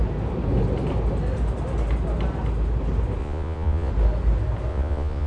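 Passenger train running along the track, heard from an open coach window: a steady deep rumble of the wheels and coach on the rails.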